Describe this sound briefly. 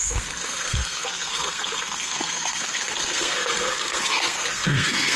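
Water trickling steadily in a small pond.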